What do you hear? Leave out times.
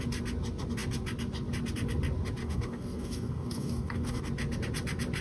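Pen scratching faintly on a paper card in quick, short strokes as small hexagons are coloured in.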